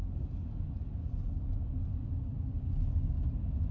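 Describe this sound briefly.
Car driving at steady speed, heard from inside the cabin as a steady low rumble of road and engine noise.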